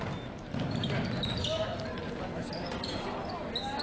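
A basketball bouncing on a gym's hardwood floor as it is dribbled, with people talking nearby.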